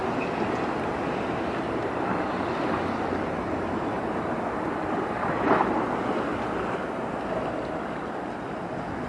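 Steady outdoor wind and water noise at a shoreline, with one short louder noise about five and a half seconds in.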